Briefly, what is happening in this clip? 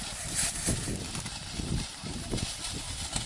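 Panda firework fountains spraying sparks.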